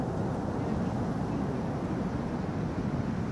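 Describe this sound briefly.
Ocean surf breaking on the beach.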